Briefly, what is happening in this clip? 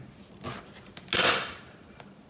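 Cotton fabric being cut and worked by hand on a rotary cutting mat, with a dull rotary-cutter blade that is not slicing cleanly through.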